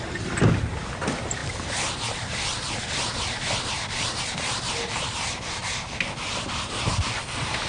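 Felt chalkboard eraser rubbing across a blackboard in quick repeated back-and-forth strokes, with a single knock about half a second in.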